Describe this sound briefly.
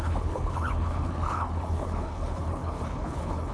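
A flock of brown laying hens making soft clucks and short squeaky calls, a few at a time, over a steady low hum.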